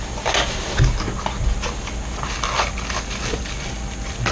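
Small plastic packaging, a bubble-wrap pouch, being handled by hand. A sharp click about half a second in and a low thump at about one second are followed by light crinkling and small ticks, with another click near the end.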